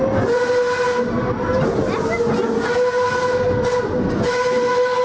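Steam locomotive whistle blowing one long, steady blast that starts about half a second in, over the hiss of steam.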